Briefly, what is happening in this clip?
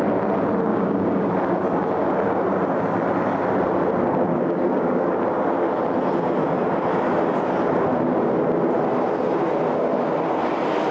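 Jet engines of a formation of Blue Angels F/A-18s flying overhead: a loud, steady roar.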